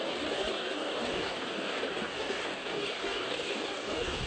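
Small rocky stream running, a steady rush of flowing water.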